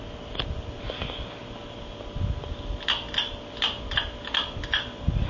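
Ceiling fan running, very faint, with a low steady hum. About three seconds in comes a quick run of about seven sharp clicks, some three a second.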